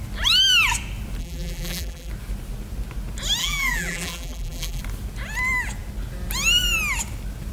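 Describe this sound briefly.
Three-day-old kittens mewing.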